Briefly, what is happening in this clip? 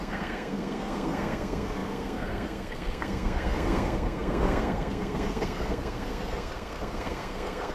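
Wind rushing over the microphone and mountain bike tyres rolling on a dirt trail while riding through berms: a rough, unsteady rushing noise that swells and eases.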